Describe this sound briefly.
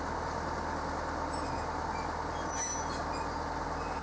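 Narrow-gauge field-railway train heard from an open passenger car: a rumbling rolling noise of wheels on the track.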